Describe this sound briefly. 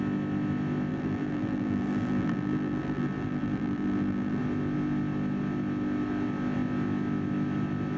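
Airbus A330 jet engines heard from inside the cabin during the climb after takeoff.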